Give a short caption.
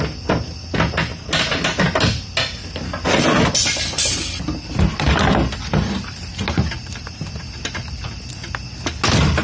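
Irregular clicks, clanks and knocks of tools and car parts being handled as the engine bay of a crashed Mazda CX-9 is stripped, such as the air intake duct being pulled off. They come in busy clusters with quieter gaps between.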